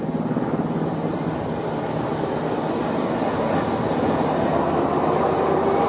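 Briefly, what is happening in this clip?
Electric railcar of the Pilatus cogwheel railway running along its rack track.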